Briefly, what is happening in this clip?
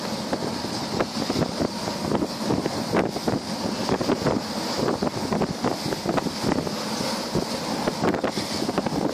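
Water rushing and splashing along the hull of a yacht under way, with heavy wind buffeting on the microphone.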